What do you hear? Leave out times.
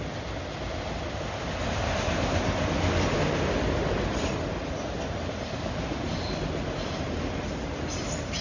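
Autorack freight cars rolling past on the rails: a steady rumble of wheels on track, broken by several brief high-pitched wheel squeals.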